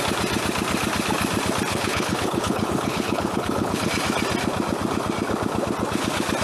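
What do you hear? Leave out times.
Single-cylinder diesel engine of a two-wheel hand tractor running steadily under load while plowing a muddy rice paddy, with a fast, even beat of firing strokes.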